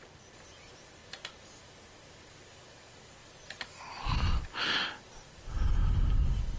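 A few faint computer mouse clicks, then, about halfway through, two short breathy puffs and a longer low, rumbling sigh close to the microphone.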